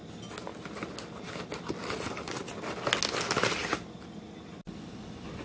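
Newspaper packing being crumpled and pulled out of a cardboard box, a dense crackling and rustling that builds up and is loudest about two and a half to three and a half seconds in, then stops abruptly.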